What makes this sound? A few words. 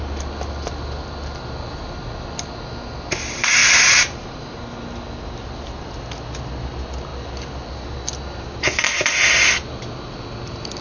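BB gun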